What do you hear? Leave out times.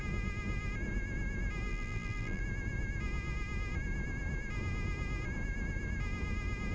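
German police two-tone siren (Martinshorn) sounding continuously.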